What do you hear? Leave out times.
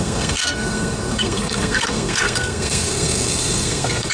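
Food sizzling in a hot pan.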